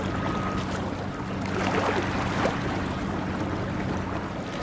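Small waves washing against a rocky lake shore, with wind, over a steady low hum.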